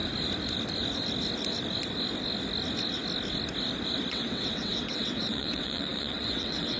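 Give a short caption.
Crickets chirping in a steady, pulsing night chorus.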